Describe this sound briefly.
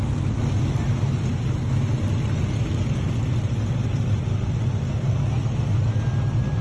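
A field of dirt modified race cars running together on the track, the loud, steady drone of many V8 engines under power.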